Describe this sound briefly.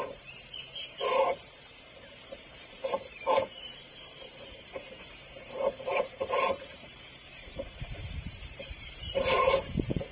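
Steady high-pitched insect drone.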